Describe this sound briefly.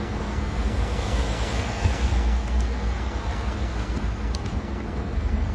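City bus engine idling steadily at a stop.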